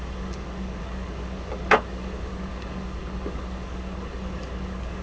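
Steady low hum of room background, with one sharp click about one and a half seconds in.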